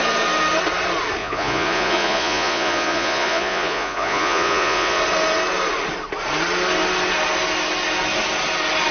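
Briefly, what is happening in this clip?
Battery-powered Stihl chainsaw cutting into a wooden carving block, running with a steady motor whine.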